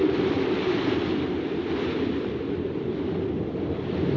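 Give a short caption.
Strong wind blowing across open grassland in gusts.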